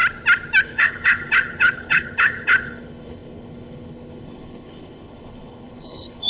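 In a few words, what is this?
turkey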